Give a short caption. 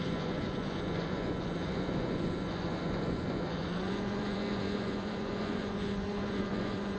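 Bixler 1.1 RC plane's electric motor and propeller, a steady whine over wind rush, heard from the onboard camera.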